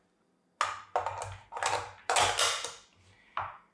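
Handling noise from a metal rifle magazine and rifle on a tabletop: about five sharp clacks and knocks in quick succession, then a fainter one near the end.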